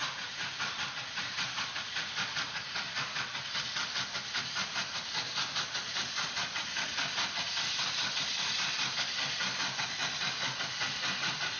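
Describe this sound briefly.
Victorian Railways K class 2-8-0 steam locomotive working under steam, its exhaust chuffing in a quick, even rhythm with a hiss of steam. It grows steadily louder as it approaches.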